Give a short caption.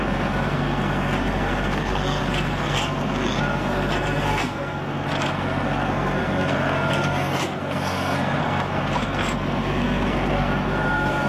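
Compact tractor engine running steadily while driving over rough ground, a constant loud drone with a few brief wavering whines.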